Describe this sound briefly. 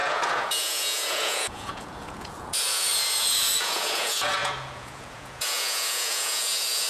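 Makita sliding compound mitre saw cutting aluminium decking boards to length: three loud cuts in quick succession.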